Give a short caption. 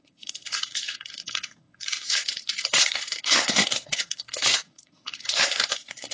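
Foil trading-card pack being torn open and its wrapper crinkled by hand, in three scratchy bursts with a few sharp crackles.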